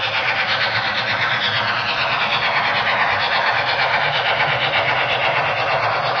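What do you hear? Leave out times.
Model trains running on a miniature railway layout: the steady whirring and fast clatter of a model steam locomotive and its freight cars on the track.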